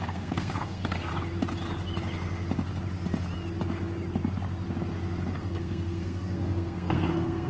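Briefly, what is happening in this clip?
Hoofbeats of a horse cantering on arena sand, a run of dull repeated thuds, over a steady low hum.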